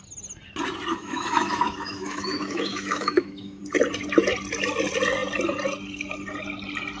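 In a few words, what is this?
water pouring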